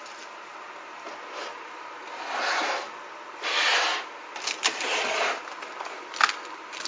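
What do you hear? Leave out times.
Clear plastic takeaway food containers being handled.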